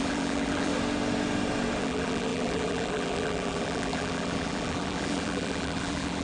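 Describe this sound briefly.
Motorcycle engine idling steadily, with an even low hum that barely changes in pitch.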